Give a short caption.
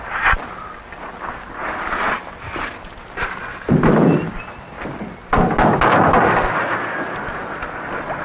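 An aluminium canoe being launched and paddled on still water: several hollow knocks on the metal hull, between stretches of paddle strokes splashing and dripping.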